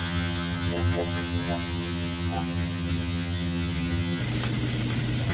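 Pork fat boiling in water in a large stockpot on a gas range, being rendered into lard: a steady hiss over a low steady hum of kitchen equipment, with a few light clicks of utensils.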